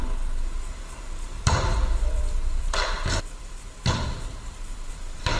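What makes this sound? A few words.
ball kick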